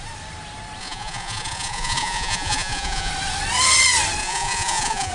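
Propel Star Wars speeder bike quadcopter drone's propellers whining in flight, a steady high hum whose pitch wavers with the throttle and rises briefly about three and a half seconds in. A low rumble of wind on the microphone runs underneath.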